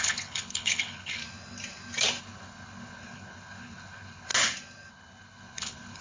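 Eggs being cracked for the blender: a sharp crack about four and a half seconds in, the loudest sound, with a softer click about two seconds in and a few light taps near the start.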